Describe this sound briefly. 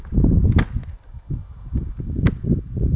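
Gränsfors Bruks Scandinavian Forest Axe chopping into wood.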